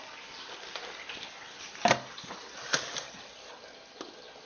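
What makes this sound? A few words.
rice washing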